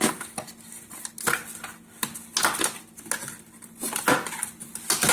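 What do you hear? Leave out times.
Hands pulling wiring-harness cables and plastic connectors out of a plastic ECU box: irregular clicks, taps and rattles of plastic, with rustling between them.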